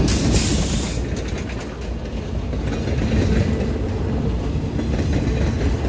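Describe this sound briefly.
Diesel freight train approaching and passing.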